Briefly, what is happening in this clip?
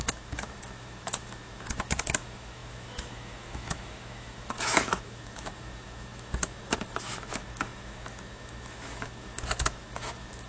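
Computer keyboard being typed on: quiet, irregular keystroke clicks in quick runs with short pauses between them, over a faint steady low hum.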